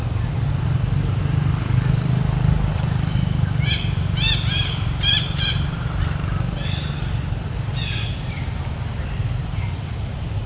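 A bird calling: a quick run of short, arched notes about three and a half seconds in and a few more a couple of seconds later, over a steady low rumble.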